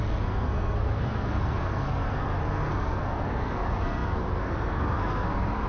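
Steady city street traffic noise: vehicles running along the road with a continuous low rumble.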